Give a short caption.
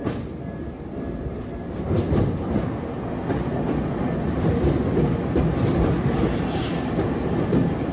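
An electric commuter train running past over a level crossing and points, its wheels clacking over the rail joints in a dense, irregular rhythm.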